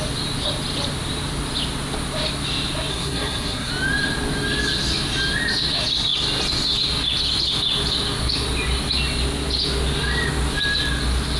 埔里鎮桃米里, Nantou County - Birdsong
Birdsong
Binaural recordings
Sony PCM D100+ Soundman OKM II
Puli Township, Nantou County, Taiwan, 29 April 2015